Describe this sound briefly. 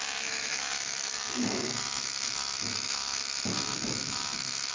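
Steady electric buzz of an automatic welding arc running along a steel fuel tank seam, with a few short knocks and clunks from the machine.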